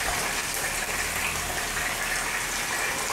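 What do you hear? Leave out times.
Stock being poured into a hot pot of browned chicken and vegetables: a faint, steady liquid pouring and simmering, with a few small ticks.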